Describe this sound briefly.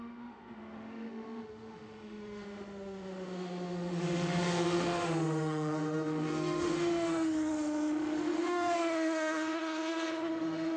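Several superbike racing motorcycle engines at high revs, their pitch rising and falling as the bikes corner and accelerate.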